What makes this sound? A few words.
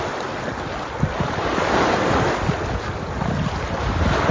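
lake waves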